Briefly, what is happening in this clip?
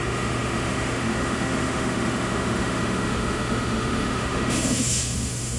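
Steady machine hum with whining tones.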